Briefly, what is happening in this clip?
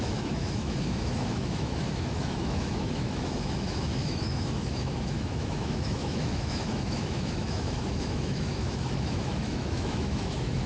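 A rake of BCACBM double-decker car-carrier wagons rolling past at close range, a loud steady rumble of steel wheels on rail.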